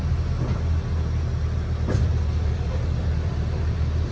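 Open-air resort shuttle road train in motion, heard from one of its open carriages: a steady low rumble of motor and wheels with road noise, and a brief knock about two seconds in.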